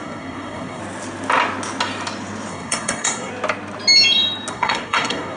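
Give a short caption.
Multimeter test-probe tips tapping and clicking against LED contacts on a metal-backed LED board as each LED is tested, a dozen or so scattered sharp ticks.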